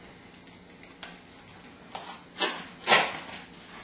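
A Philadelphia cream cheese package being opened by hand: a faint tick, then a few short rustling sounds in the second half, the loudest about three seconds in.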